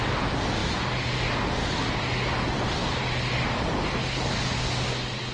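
Extra 300L aerobatic plane in flight: its engine and propeller drone steadily under heavy wind rush, easing off slightly near the end.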